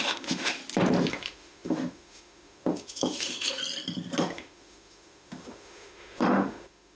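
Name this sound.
buffing wheel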